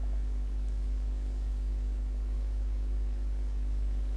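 Steady low electrical mains hum with a constant hiss from the recording chain, with a couple of faint clicks.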